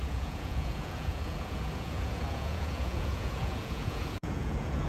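City street traffic noise: a steady low rumble of passing vehicles, cutting out for an instant about four seconds in.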